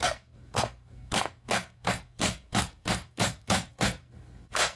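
A large wooden dildo hammering an old Asus laptop: about a dozen sharp, hard knocks of wood on plastic, quickening to about three a second, with a short pause before the last blow.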